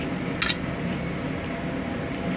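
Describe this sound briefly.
Metal fork clinking and scraping against a plate as salad is picked up, with about seven sharp clinks spread through, and chewing in between.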